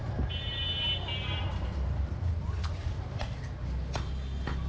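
Meat cleaver chopping goat meat on a wooden log chopping block: a knock near the start, then about five sharp strikes in the second half. A short high horn sounds twice in the first two seconds over a steady low traffic rumble.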